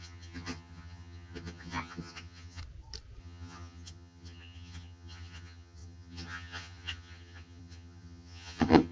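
Scattered light knocks and clicks of things being handled, with two louder knocks close together near the end, over a low steady hum.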